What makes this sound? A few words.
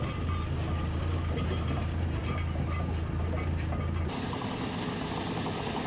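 bulldozer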